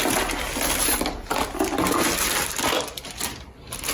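Clear plastic parts bags crinkling and rustling as they are handled and sorted in a cardboard box, in irregular bursts that are loudest about two seconds in and die down near the end.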